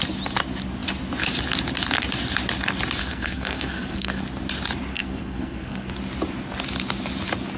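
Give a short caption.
Paper drawings and the plastic sleeves of a display folder being handled.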